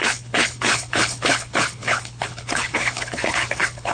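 Cat rubbing and mouthing its face against a corrugated cardboard scratcher, making rough scraping strokes about three a second over a low steady hum. The sound cuts off suddenly near the end.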